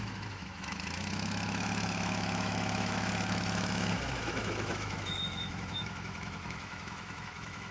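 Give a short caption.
Engine of an eight-wheeled Argo amphibious ATV running as it drives over grass.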